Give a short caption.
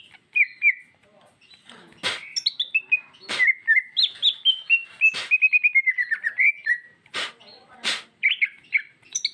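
Female greater green leafbird (cucak ijo) singing in long, loud runs of quick chirps. Each run steps down in pitch and repeats again and again, with a few sharp clicks between the phrases.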